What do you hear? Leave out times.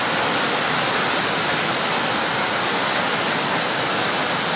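Danube water rushing through the open spillway gates of the Freudenau hydroelectric dam: a steady, loud wash of churning white water below the weir.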